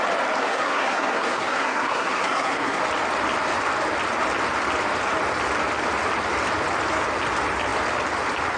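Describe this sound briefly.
Large audience applauding.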